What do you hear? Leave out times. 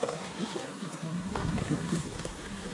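Kayak paddling: the paddle dipping and splashing in the water, with scattered drips and a low rumble of wind on the microphone that comes and goes.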